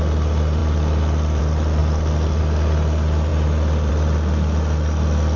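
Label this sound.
tractor engine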